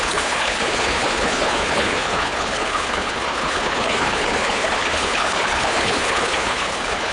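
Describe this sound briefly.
Steady rain, a continuous even hiss with faint scattered drop ticks.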